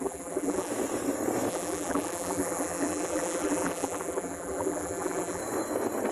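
Small motorcycle riding along at a steady cruising speed, its engine running evenly under a steady rush of wind noise.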